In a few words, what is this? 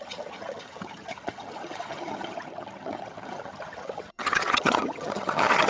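water splashing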